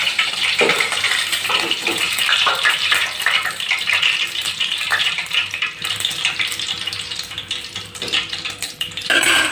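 Fish pieces frying in hot oil in a wok, a steady sizzle full of small crackles, with metal clinks of a slotted spoon against the pan as pieces are turned and lifted out. There is one louder clatter near the end.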